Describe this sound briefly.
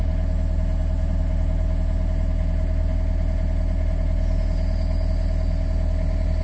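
A John Deere excavator's engine runs steadily, heard from inside the cab, with a steady whine over the low engine hum. The boom is being lowered and swung around.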